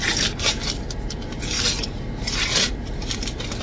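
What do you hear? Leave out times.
White paper wrapping on a book being torn open and rustled by hand.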